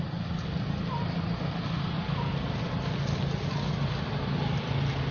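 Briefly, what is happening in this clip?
Steady low rumble throughout.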